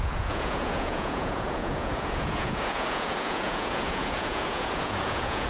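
Steady rushing of a cascading creek waterfall, with wind buffeting the microphone in the first half.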